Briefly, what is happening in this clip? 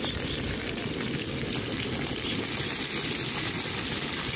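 Lamb chops frying, a steady sizzling hiss with a few small pops.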